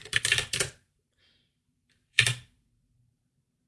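Computer keyboard keystrokes: a quick run of key presses in the first second, then another brief burst of key presses about two and a half seconds in.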